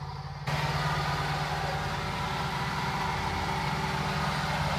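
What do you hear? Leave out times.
Toyota Corolla's carbureted four-cylinder engine idling steadily on its newly fitted carburetor.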